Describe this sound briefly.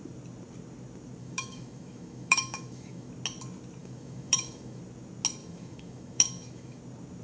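Metal spoon clinking and scraping against a plate while scooping up baked beans.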